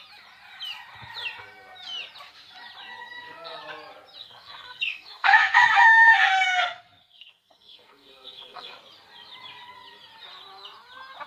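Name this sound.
chicken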